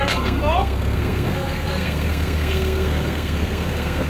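Yanmar TF160 single-cylinder horizontal diesel engine running steadily with an even low throb.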